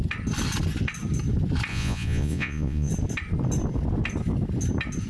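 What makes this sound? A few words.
chain hoist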